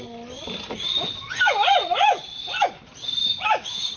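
Piglets squealing repeatedly while being caught and held for weighing: short rising-and-falling cries, with a higher shriek held for a second or so at a time.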